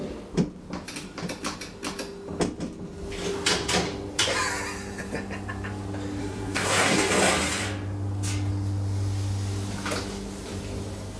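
Clicks and knocks as a DEVE hydraulic elevator's button is pressed and its car doors clatter shut. About four and a half seconds in, the hydraulic power unit starts with a steady low hum that carries on as the car travels, with a brief rush of noise around six and a half to seven and a half seconds in.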